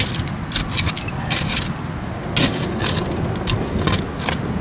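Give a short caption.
Irregular sharp clinks and scrapes of glass and metal: a digging tool working through privy fill packed with old glass bottles and shards.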